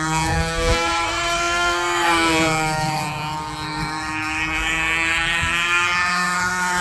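Radio-controlled model airplane's motor and propeller giving a steady high-pitched buzz as the plane flies past. The pitch falls as it passes about two and a half seconds in, climbs again as it comes back, and falls once more near the end.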